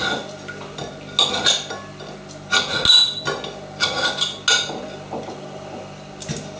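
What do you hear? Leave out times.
Kitchen knife cutting plums into small pieces on a ceramic plate.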